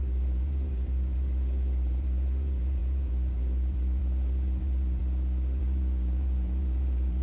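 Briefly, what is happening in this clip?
Honda S2000's four-cylinder engine, breathing through a decat pipe, aftermarket header and Amuse R1 Titan exhaust, being cold-started.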